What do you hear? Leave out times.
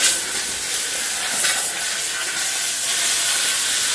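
MIG welder crackling and hissing in short runs that start and stop as repair metal is welded into a rusted wheel-well panel.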